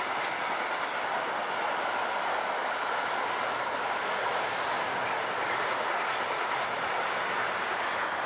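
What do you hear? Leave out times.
Container freight train approaching and passing.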